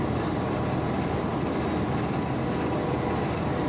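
Steady road and tyre noise heard inside a car's cabin while cruising at highway speed, a constant low rumble with no break.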